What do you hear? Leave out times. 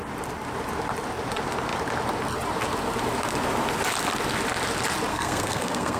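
A red SUV driving slowly past close to the ground.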